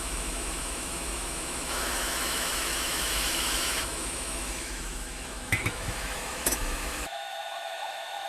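Hot air rework station blowing a steady hiss onto a phone logic board to desolder a power-controller chip, growing louder for a couple of seconds midway, with two light clicks. About seven seconds in the hiss cuts off abruptly, replaced by a fainter steady whine.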